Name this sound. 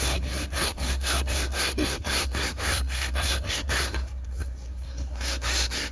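hand saw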